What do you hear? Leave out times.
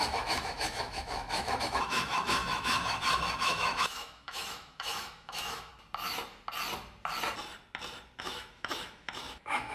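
A hand rasp scraping a hornbeam axe handle into shape.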